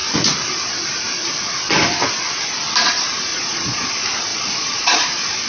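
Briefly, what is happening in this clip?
Irregular light clicks and knocks, about eight of them.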